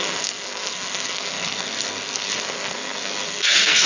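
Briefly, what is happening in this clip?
TIG welding arc on an aluminium boat hull, a steady hiss with a faint buzz, as a crack is welded up with the welder set low.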